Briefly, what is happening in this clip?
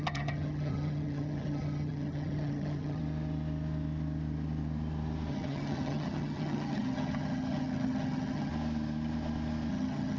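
The three-cylinder diesel engine of a 2006 Takeuchi TB016 compact excavator running steadily at a constant speed. A lighter rushing noise comes and goes over it, with a couple of brief clicks.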